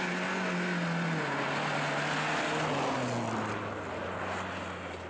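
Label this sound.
car engine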